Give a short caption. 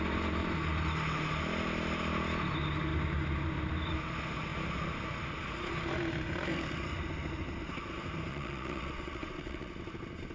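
Dirt bike engine running at steady revs under a constant rush of wind and ground noise.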